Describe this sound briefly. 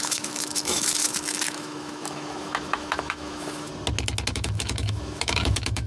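Bearings and their packaging being handled on a workbench: small clicks and a rustle of wrapping.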